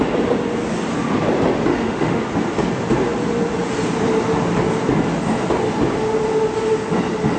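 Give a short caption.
Seibu 4000 series electric train rolling slowly alongside the platform as it arrives, wheels clicking over the rail joints under a steady whine.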